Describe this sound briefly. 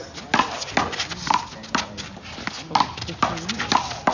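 A one-wall handball rally.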